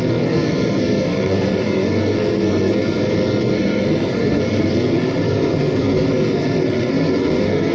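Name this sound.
pressure washer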